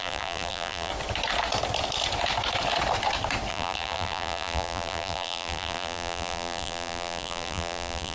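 Typing on a computer keyboard: fast runs of keystrokes that thin out to scattered taps midway, then a quick burst of keys near the end.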